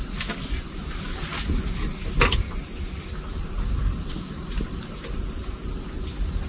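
Night insect chorus, crickets or similar: a steady high-pitched shrill with short pulsed trills that repeat every couple of seconds. A single soft click comes about two seconds in.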